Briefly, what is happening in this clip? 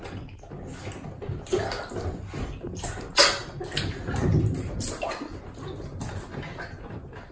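An otter splashing and sloshing about in a plastic tub of water: irregular splashes and slaps of water.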